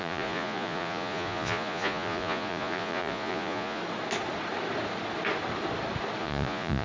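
Small hard plastic flower-shaped building blocks clicking as they are handled and pressed together, a few sharp separate clicks over a steady hiss, with two soft low thumps near the end.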